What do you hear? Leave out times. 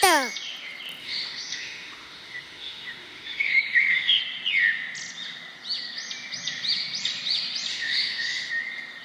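Birds chirping and singing throughout in quick runs of short, high chirps.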